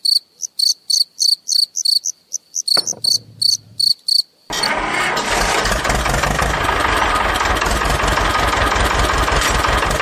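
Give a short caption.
Small engine running with a fast, even putter.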